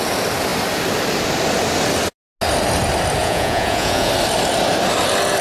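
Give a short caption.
Tamiya Monster Beetle radio-controlled truck driving on beach sand, its electric drive buzzing and wavering in pitch as it speeds up and slows, over steady surf and wind noise.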